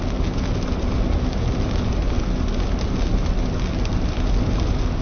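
Rain falling on a car's roof and windscreen, heard from inside the cabin over a steady low rumble of the car.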